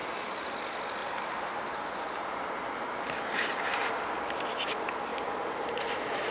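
Flytoget airport express electric train approaching from a distance: a steady hum that starts building near the end. A spell of crackling comes from about three to five seconds in, with a shorter one about a second later.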